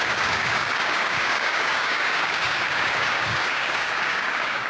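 Audience applauding, holding steady and then tapering off near the end.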